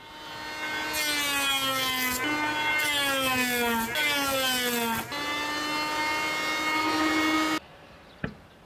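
Electric hand planer whining as it runs up to speed. Its pitch sags three times as a thin wood strip is fed across the cutter, and recovers between passes. The sound stops abruptly near the end, followed by a single sharp knock.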